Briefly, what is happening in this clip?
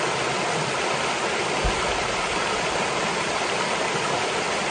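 Cahaba River water rushing steadily over rocky shoals and riffles.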